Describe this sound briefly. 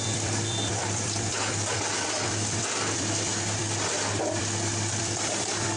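Engine of a crawler-mounted track-laying machine running steadily as it lays concrete sleepers.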